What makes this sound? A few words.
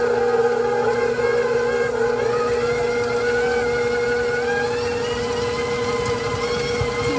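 stand mixer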